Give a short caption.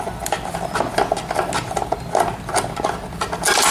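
Hand screwdriver unscrewing the wiper-blade screws of a plastic laser-printer drum unit: many small clicks, scrapes and short rasps of the screwdriver and the plastic cartridge being handled.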